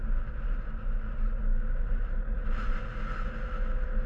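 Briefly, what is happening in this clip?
Wind buffeting an action camera's microphone over the steady engine and tyre noise of a vehicle driving along a road.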